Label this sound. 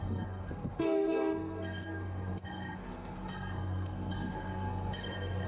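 diesel locomotive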